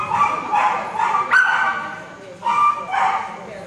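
Small dog barking in a run of high-pitched yips, in several bursts with a sharp one about one and a half seconds in and another near the end.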